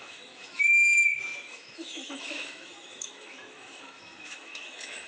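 One high, steady whistle blast about a second long, starting just under half a second in, holding one pitch and stopping abruptly. Faint low noise follows.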